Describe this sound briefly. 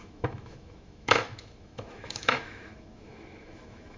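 Dry-erase marker writing on a small plastic-framed whiteboard: scattered short scratchy strokes and a few sharp taps, with pauses between words.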